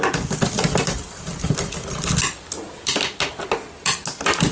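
Rapid, irregular light clicks and rattles of a screwdriver and small screws working on the metal bottom plate of a Siemens X-ray controller, with a short lull around the middle.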